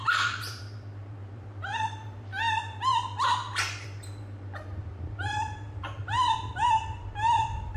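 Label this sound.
monkey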